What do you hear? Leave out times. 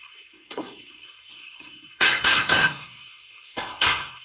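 Metal spoon stirring spiced bitter gourd pieces in an aluminium pressure cooker pot, clinking and scraping against the pot's sides.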